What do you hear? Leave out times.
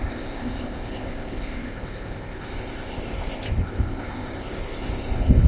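Freight train of container and tank-container wagons rolling past: a steady rumble of steel wheels on the rails, with a few sharp clicks from the wheels and rail joints.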